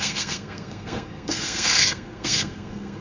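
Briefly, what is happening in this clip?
Paper handled on a desktop: several short rustling, scraping bursts.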